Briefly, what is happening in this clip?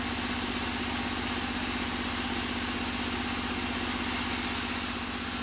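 Large vertical band saw running steadily while cutting blocks of teak, a continuous machine hum with the steady noise of the blade in the wood.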